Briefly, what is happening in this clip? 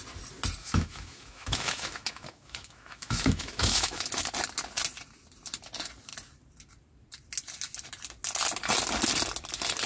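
A small clear plastic parts bag crinkling and being torn open by hand, with irregular crackles.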